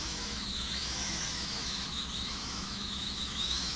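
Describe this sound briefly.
Small toy quadcopter's propellers buzzing in flight.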